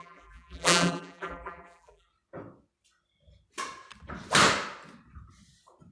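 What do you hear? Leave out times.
Badminton smashes.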